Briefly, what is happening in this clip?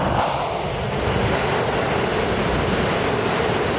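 New York City Subway train passing along the platform at speed, a steady, loud rolling noise of a train moving on the rails.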